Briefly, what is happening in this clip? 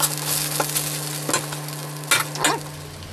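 Corn kernels sizzling in butter in a steel wok while a metal spatula stirs them, with sharp clicks and scrapes of the utensil on the pan.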